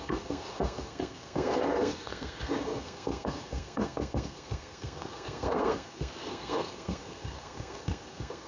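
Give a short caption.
A fork clicking and scraping on a ceramic pie plate as cookie crumbs are pressed into a crust, with several short, sharp clicks. A few short breathy puffs stand out.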